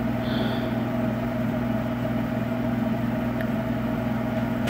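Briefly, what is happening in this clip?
Steady low machine hum with a few fixed tones.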